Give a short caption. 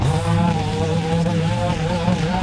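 Gas string trimmer running at high revs, its pitch wavering as the line cuts into tall weeds and brush.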